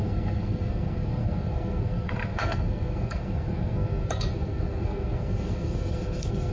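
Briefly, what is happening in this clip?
A sushi knife tapping on a bamboo cutting board.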